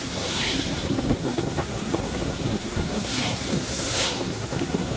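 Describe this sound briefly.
Riding noise from a bicycle-mounted camera: steady wind and road rumble, with cars passing close by. Scattered short rattles come through over bumps in the road.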